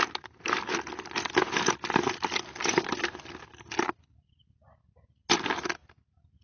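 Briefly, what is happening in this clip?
A hand stirring through a bucket of horn snails, the hard shells clattering and clicking against each other and the plastic bucket.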